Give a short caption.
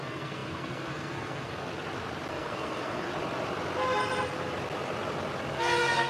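Farm tractors driving past in a convoy, a steady engine and tyre rumble, with vehicle horns tooting.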